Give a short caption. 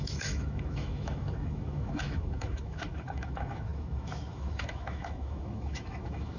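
Small hard-plastic toy parts handled and pressed together, a window grille fitted into its frame and set onto the shop's walls, giving irregular clicks and taps over a low steady hum.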